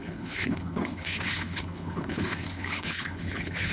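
Large game cards handled by hand, sliding against one another in several short rustles and scrapes, over a low steady hum.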